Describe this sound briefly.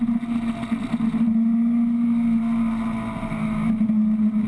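Sport motorcycle's engine at high revs, heard from onboard with wind rushing past the microphone: a steady high engine note held for long stretches.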